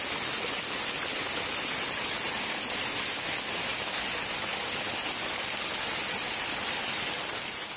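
Heavy rain pouring down steadily, a dense even hiss, which begins to fade out near the end.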